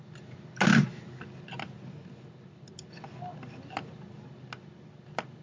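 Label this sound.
mouse click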